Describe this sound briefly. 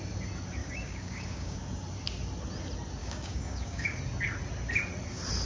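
Outdoor ambience.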